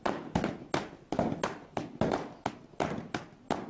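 Rattan carpet beaters slapping down on wet, soapy wool laid over a sheepskin, about three sharp slaps a second: the wool is being beaten to felt it onto the hide.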